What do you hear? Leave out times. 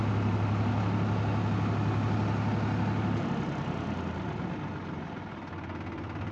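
Massey Ferguson 5245 tractor's three-cylinder diesel engine running steadily while working through deep mud.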